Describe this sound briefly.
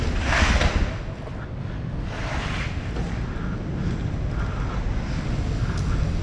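Wind buffeting a GoPro's microphone on a downhill mountain-bike run.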